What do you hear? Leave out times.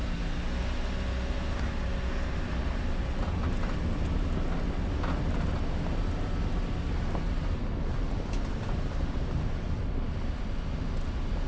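Toyota Veloz driving on a rough off-road trail: a steady low rumble of engine and tyres, with wind noise on the microphone.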